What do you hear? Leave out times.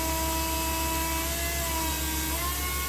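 Crawler drilling rig and its portable air compressor running together: a steady engine drone with a whine on top that steps up and down in pitch several times as the rig is worked.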